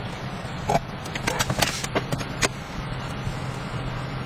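A ceramic pour-over coffee dripper and a steel cup are handled and set down, making several light clinks and knocks on a wooden table and a metal bowl, most of them bunched together around the middle, over a steady low hum.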